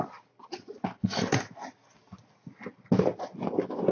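Cardboard scraping and rustling as a taped shipping case of trading-card boxes is pulled open and the boxes are slid out. It comes as irregular bursts, busiest in the last second.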